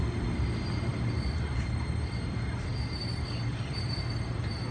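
A 205-series electric commuter train rolling slowly into the platform as it slows to stop, with a steady low rumble and faint high-pitched wheel squeals that come and go. A brief louder squeal comes near the end.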